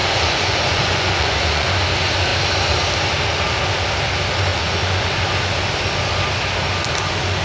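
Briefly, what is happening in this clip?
Boeing 737-700's CFM56-7B turbofan engines running steadily at low power, heard from a distance as an even jet noise over a deep low rumble.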